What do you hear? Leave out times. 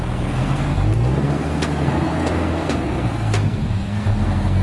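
Land Rover Series 4x4 engine revving in rising and falling swells as it pushes through deep mud, with scattered sharp clicks and knocks.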